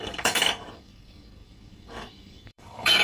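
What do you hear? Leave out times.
Metal clinking as the crankshaft and connecting rods of a Yamaha 40 hp outboard engine are handled in the crankcase: a sharp click.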